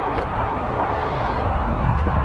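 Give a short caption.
Steady rushing outdoor background noise with a low rumble underneath and no distinct events.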